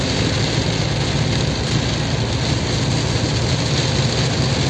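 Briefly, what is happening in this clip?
Steady engine and road noise heard from inside a vehicle's cabin, driving through very heavy rain, with rain on the roof and windscreen.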